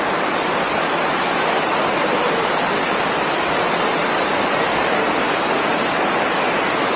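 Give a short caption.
Heavy rain pouring down, a loud, steady, unbroken hiss that does not let up.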